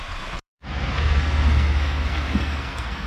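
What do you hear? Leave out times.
Wind rumbling on the microphone over a steady hiss of rain and small waves on a lakeshore.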